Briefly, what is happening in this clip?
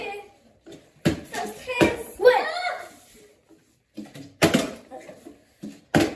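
Plastic bottles partly filled with liquid being flipped and landing on a tabletop, giving repeated sharp thuds and knocks. Children's excited voices come between the throws.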